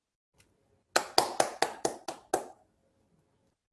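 One person clapping, seven quick claps at a little over four a second, heard through a video-call microphone.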